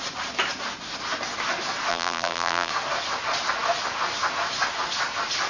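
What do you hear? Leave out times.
Wet melamine-foam sponge (a knockoff magic eraser) scrubbing a greasy kitchen wall with quick back-and-forth strokes.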